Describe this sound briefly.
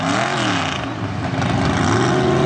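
Mega mud truck's engine revving hard under full throttle, its pitch sweeping up and down again and again as the throttle is stabbed and lifted, with a few short dips in loudness when the throttle is backed off.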